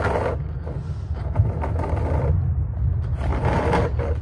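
Hot Wheels Mega-Wrex RC monster truck's electric drive motor and gears whirring as it tries to pull a wheelie on a concrete sidewalk. It runs for about two and a half seconds, stops briefly, then whirs again for about a second near the end.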